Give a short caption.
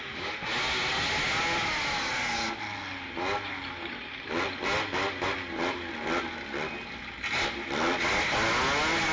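Car engines revving hard, rising and falling through long high-rev stretches.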